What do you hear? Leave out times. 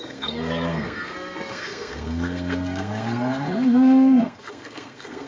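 A cow mooing.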